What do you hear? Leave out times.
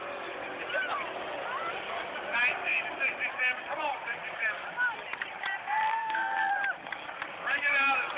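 Demolition derby cars running and colliding in a dirt arena, heard under the chatter of a big crowd close by.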